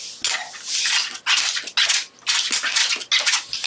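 Casino chips clicking and clinking in quick irregular taps as bets are set, with playing cards being dealt onto the felt.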